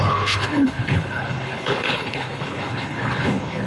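A few sharp clicks and taps of metal forceps and knives against metal trays as milkfish are deboned, under faint voices.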